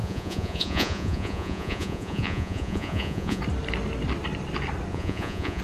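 A man chewing a mouthful of soft cheese grits close to the microphone, with faint wet mouth clicks and smacks scattered throughout.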